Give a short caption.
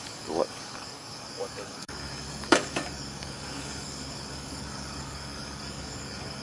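Crickets chirring steadily in the background.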